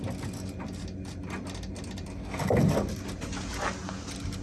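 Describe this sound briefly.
Axial SCX10 III RC crawler's electric motor and gears whirring quietly as it crawls over rocks. Three sharp knocks as it bumps on the rocks.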